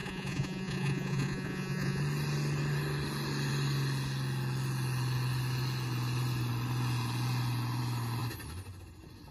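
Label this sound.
tractor engine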